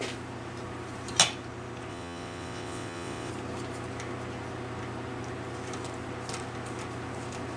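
Wire cutters snipping the ends off the electrical wires: one sharp snip about one and a half seconds in. A few fainter clicks of wires and tools being handled sound over a steady low hum.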